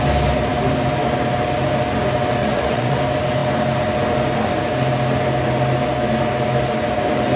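Steady machine hum with a constant whine over a low drone, unchanging throughout.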